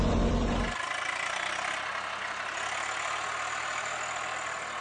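Diesel engines of a Swaraj 744 FE tractor and a JCB backhoe loader running. The sound is very loud for about the first second, then drops sharply to a steadier, quieter running.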